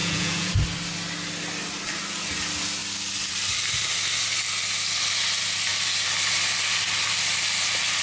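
Minced-beef patties sizzling steadily in a hot ridged grill pan, just laid in to fry, with one knock about half a second in and a steady low hum underneath. The sizzle cuts off near the end.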